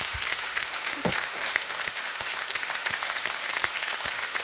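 Audience giving a standing ovation: many people clapping in a steady, dense patter.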